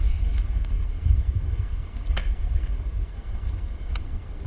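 Low rumble and handling noise from a first-person camera carried by a moving airsoft player, with a few sharp clicks, the loudest about two and a half seconds in and another near the end.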